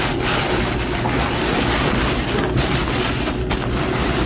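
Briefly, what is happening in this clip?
White packing paper crinkling and rustling in irregular bursts as it is pulled and unwrapped from around a potted plant.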